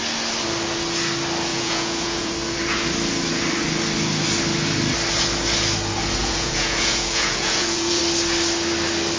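Electric pressure washer running, its motor humming steadily under the hiss of the water jet spraying the motorcycle's rear wheel and underside to rinse off degreaser. It starts abruptly, and the motor's hum shifts pitch slightly a couple of times.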